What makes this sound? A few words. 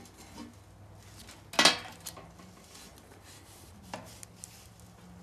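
hand tools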